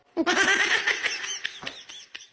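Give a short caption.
A person laughing hard in rapid, repeated ha-ha pulses.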